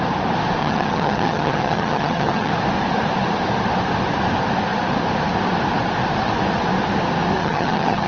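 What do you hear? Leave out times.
Mountain stream running over bedrock slabs: a steady, even rush of water that does not change.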